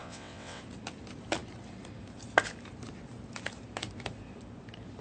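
Trading cards being flipped through by hand: a scatter of faint slides and light snaps as each card is pulled off the stack, the sharpest about halfway through.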